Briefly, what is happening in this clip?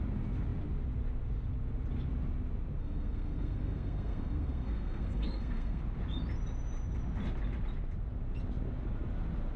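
Diesel bus engine running steadily, heard from the driver's seat.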